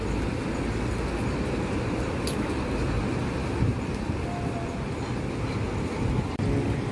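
Sumber Selamat intercity bus's diesel engine running as the bus pulls slowly across the terminal apron toward the departure shelter: a steady, low engine and traffic noise. A single sharp click comes about two seconds in.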